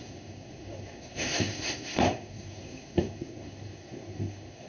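Soft rustling of a plush blanket as a cocker spaniel shifts and noses about on it, with a sharp click about two seconds in and a fainter one a second later.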